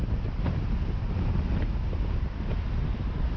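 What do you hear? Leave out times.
Steady, loud wind buffeting the microphone of a camera on a moving vehicle, over a low rumble of road noise.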